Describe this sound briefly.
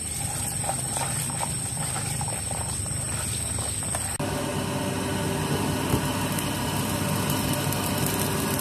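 Water trickling from a garden hose into a basin as greens are washed.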